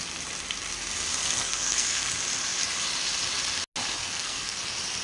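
Crab masala in hot oil in a kadai sizzling and hissing as water is poured in, the sizzle swelling a little about half a second in. The sound cuts out for an instant near four seconds.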